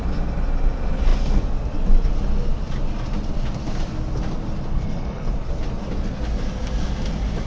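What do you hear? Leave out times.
Solaris Urbino 18 IV articulated city bus driving, heard from the driver's cab: a steady low rumble of engine, drivetrain and tyres, with a few sharp clicks and rattles from the cab.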